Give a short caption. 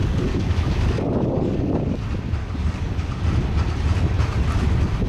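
Freight train of boxcars and tank cars rolling past close by: a steady rumble of steel wheels on the rails, with many small clicks.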